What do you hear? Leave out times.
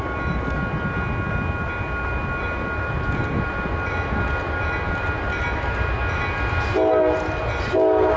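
Diesel freight train led by a Norfolk Southern AC44C6M locomotive approaching.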